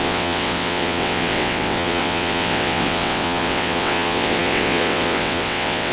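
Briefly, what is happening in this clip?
Steady rush of a river in full flood, its fast, turbulent brown water churning past.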